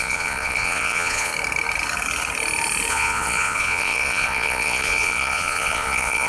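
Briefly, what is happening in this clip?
Scania P380 heavy-haul truck engine running at low, steady revs as it slowly pulls a heavily loaded multi-axle trailer.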